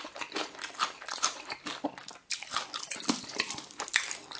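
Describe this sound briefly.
Close-miked eating.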